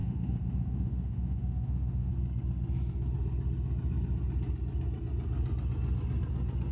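Pickup truck's engine idling steadily.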